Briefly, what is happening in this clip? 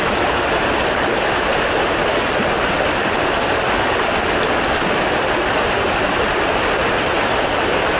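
Shallow river flowing over stones: a steady rushing of water.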